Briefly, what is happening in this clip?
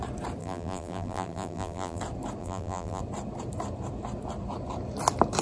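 A rabbit crunching and chewing baby carrots: a fast run of small crisp crunches that comes in louder bursts now and then.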